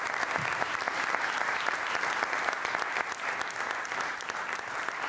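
Audience applauding steadily after a talk ends.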